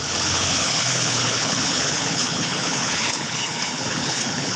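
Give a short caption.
Steady roadside traffic noise, vehicles running past on the street, with a constant hiss over it.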